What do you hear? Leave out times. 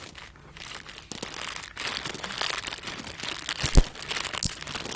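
Plastic packaging crinkling and rustling as it is handled, on and off.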